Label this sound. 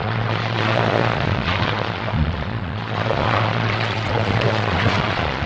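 waves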